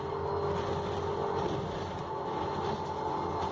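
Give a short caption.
City bus driving, heard from inside the passenger cabin.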